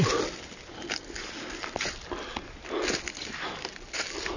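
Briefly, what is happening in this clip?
Footsteps crunching through dry leaf litter and twigs, with grass and bamboo stems brushing past, in an uneven walking rhythm.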